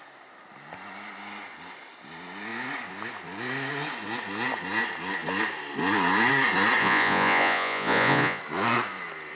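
Dirt bike engine revving up and down, its pitch rising and falling every half second or so as the rider works the throttle over a run of jumps. It grows louder as the bike approaches and is loudest about seven seconds in as it passes close.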